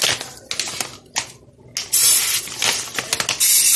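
Fornet oven-cleaner aerosol spraying into a plastic zip-lock bag: a hissing spray burst about two seconds in and a second, shorter one near the end, with the plastic bag crinkling at the start.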